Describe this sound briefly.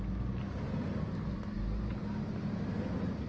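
Mitsubishi Pajero Sport's diesel engine running steadily as the 4x4 crawls through deep mud, with faint voices in the background.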